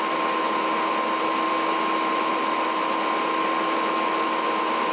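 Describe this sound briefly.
A steady hiss under a constant mid-pitched hum, unchanging throughout.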